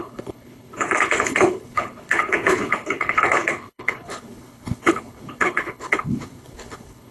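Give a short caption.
Keys clacking on an Apple IIe keyboard.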